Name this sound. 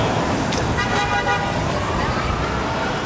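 street traffic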